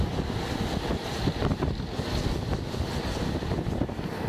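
Heavy wind buffeting the microphone, held out into the slipstream of a moving Amtrak passenger train, over the steady running rumble of the train.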